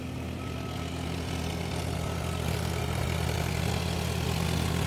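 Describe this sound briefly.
Diesel tractor engine running steadily while pulling a rotavator through a flooded paddy field.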